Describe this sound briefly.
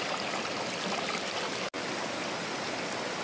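Steady background hiss with no distinct sounds in it.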